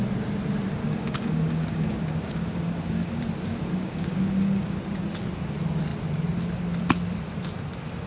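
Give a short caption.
Small metal items such as keys jingling and clinking irregularly, jostled with each step as someone walks, over a steady low hum.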